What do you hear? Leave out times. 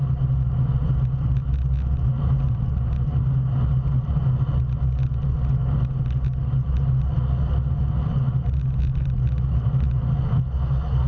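Steady low wind rush on the microphone of a camera mounted on a racing bicycle moving at speed, with road noise from the tyres on asphalt.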